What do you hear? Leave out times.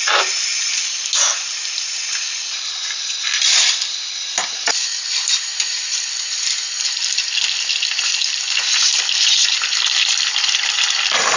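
Kitchen sounds: scattered light taps and clinks as glass bowls and cut vegetables are handled, with quiet gaps between.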